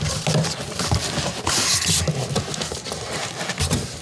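Large corrugated cardboard box with a heavy box inside being handled: scattered knocks and thumps of cardboard, the sharpest about half a second in, with a scraping rustle of cardboard sliding on cardboard about two seconds in.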